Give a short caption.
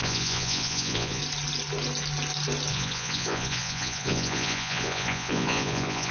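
Chopped onions sizzling in hot oil in a steel kadai.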